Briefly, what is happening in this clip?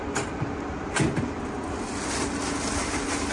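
Plastic bread bag rustling as slices are taken out, over a steady low appliance hum.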